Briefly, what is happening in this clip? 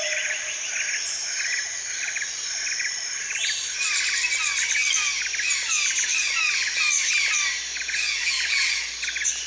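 A chorus of many birds calling over one another, with rapid repeated chirps and squawks.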